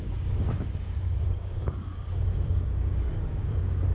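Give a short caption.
Engine of a wooden boat under way, running steadily with a low drone over a constant rushing noise.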